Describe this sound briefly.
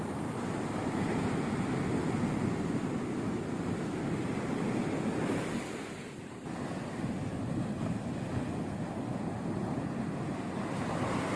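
Ocean surf: waves breaking and foam washing over the sand, the noise swelling and easing as each wave comes in. Wind buffets the microphone.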